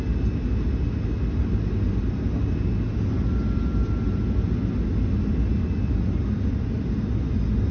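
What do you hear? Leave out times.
Jet airliner cabin noise heard from a window seat during the landing: a loud, steady low rumble of engines and rushing air as the plane comes down over the airfield and onto the runway.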